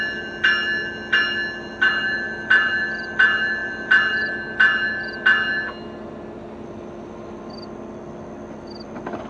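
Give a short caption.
Railroad bell ringing.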